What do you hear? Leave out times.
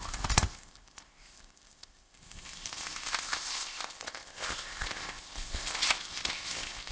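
Plastic bubble mailer being slit with a scalpel and cut with scissors, its plastic crinkling and rustling as it is handled and opened.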